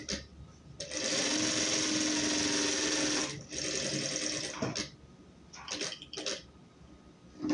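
Sun Special industrial straight-stitch sewing machine stitching through layers of fabric along the edge of a rug in spurts: a run of about two and a half seconds starting half a second in, a shorter quieter run straight after, then a few brief bursts with pauses between.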